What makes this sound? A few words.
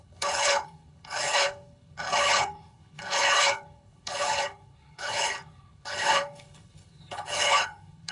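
file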